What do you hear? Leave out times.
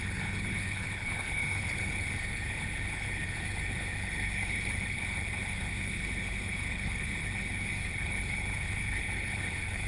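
Helicopter in cruise heard from inside the passenger cabin: a steady drone of rotor and engine, with a low hum and a high whine above it.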